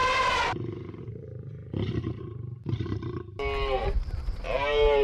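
Elephant trumpeting: a loud, blaring call about a second long, followed by a few short low grunts and, near the end, two more calls that fall in pitch.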